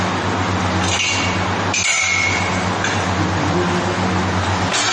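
Steel meat hooks clinking against the overhead rail as mutton carcass pieces are lifted and hung. There are two sharp metallic clinks that ring briefly, about two and four and a half seconds in, over a steady low mechanical hum.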